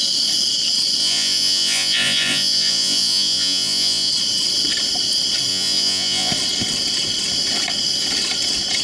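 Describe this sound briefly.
Steady night chorus of insects, a continuous high-pitched trilling in several layered pitches.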